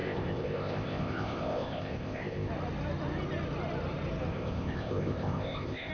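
A John Deere 5210 tractor's diesel engine running steadily with an even low pulse, under the overlapping voices of a crowd.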